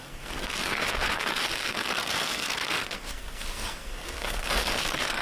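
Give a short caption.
Dried cassava strips scooped and tossed by hand, showering down onto a plastic tarp with a rustling patter, with the tarp crinkling.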